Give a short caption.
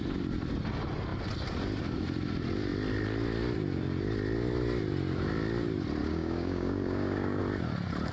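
Pit bike engine revving up and down as it is ridden hard, its pitch rising and falling with throttle and gear changes.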